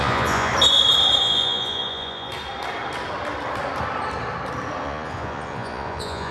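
Basketball bouncing on a hardwood gym floor during play. About half a second in, a referee's whistle is blown once, a steady shrill tone lasting about a second and a half.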